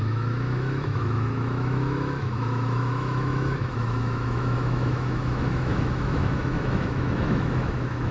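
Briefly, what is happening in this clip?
Yamaha MT-25's 249 cc parallel-twin engine and exhaust, heard from the rider's seat.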